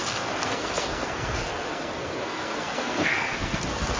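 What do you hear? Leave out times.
Steady rush of the creek's waterfall.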